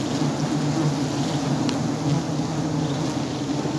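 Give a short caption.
Giant honey bees buzzing around their exposed comb: a steady, even hum.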